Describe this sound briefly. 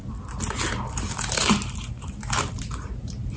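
Close-up eating sounds: crunching bites into a crisp fried chicken pot pie egg roll and chewing, with repeated short crackles of the wrapper.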